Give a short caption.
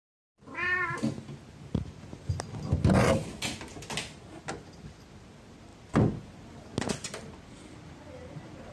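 A cat meowing.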